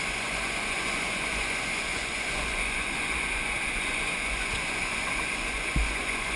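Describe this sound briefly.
Class 3–4 whitewater rapid rushing steadily around a kayak at water level.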